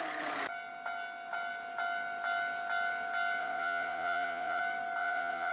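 Japanese railway level-crossing warning bell ringing in a steady, even rhythm, a bit over two strokes a second. It opens with a brief rush of passing-train noise under the bell that cuts off abruptly within the first second.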